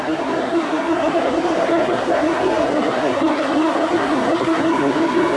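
PKP EP07 electric locomotive hauling a passenger train slowly past: a steady hum over an even rolling noise.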